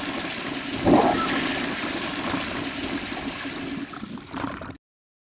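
Toilet flushing: a steady rush of water with a fresh surge about half a second in. The sound cuts off abruptly about four and a half seconds in.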